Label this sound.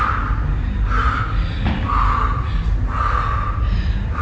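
breathing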